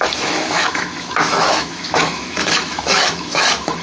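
A metal spoon scraping across a plastic chopping board in a run of short, uneven rasping strokes with the odd sharp click, sweeping chopped onion and coriander off the board into a bowl.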